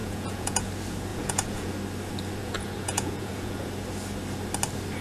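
A handful of light computer mouse clicks, spaced about a second apart, as an on-screen pen colour is picked, over a steady low electrical hum.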